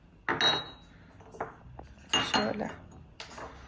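A porcelain cup and saucer clinking together as they are handled: a sharp clink with a brief ring about half a second in, and a second clink a little past the middle.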